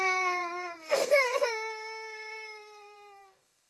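A toddler crying: a long, held wail, a short gasping sob about a second in, then a second drawn-out wail that fades out near the end.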